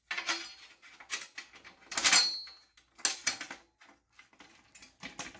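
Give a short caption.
Bolts, nuts and spacers clinking and rattling metal on metal in short bursts as they are fitted and threaded by hand onto a Wahoo Kickr trainer's side feet.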